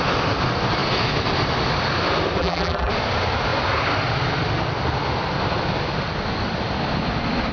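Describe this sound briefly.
Allegiant Air Airbus A320-family jet on final approach passing close by.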